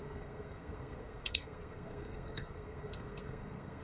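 A few faint clicks from a computer keyboard and mouse: a pair about one and a half seconds in, then a few more over the next second and a half, over a faint steady hum.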